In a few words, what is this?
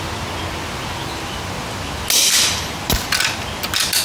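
air rifle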